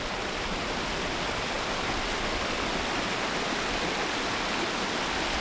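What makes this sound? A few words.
stream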